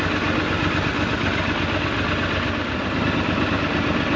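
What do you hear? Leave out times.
Triumph Scrambler 1200 XC's parallel-twin engine idling steadily, with no revving.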